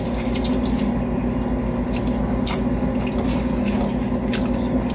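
A man chewing a large mouthful of homemade hamburger, with a few faint wet mouth clicks.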